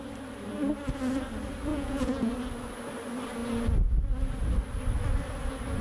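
Many honey bees buzzing around a frame of comb lifted from a hive, a steady wavering drone. A low rumble cuts in about three and a half seconds in and is the loudest moment.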